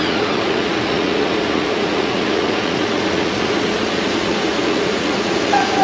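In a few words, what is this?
air pump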